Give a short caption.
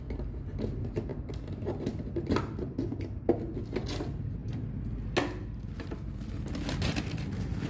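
Wooden apple crate opened with a metal rod: a series of sharp knocks and cracks from the wooden lid boards.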